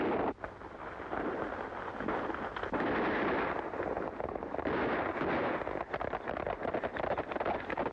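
Hoofbeats of several horses galloping hard, a dense drumming clatter that dips sharply about half a second in and again near the end.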